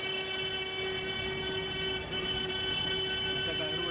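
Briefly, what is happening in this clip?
Boat horn sounding one long, steady blast over a low rumble.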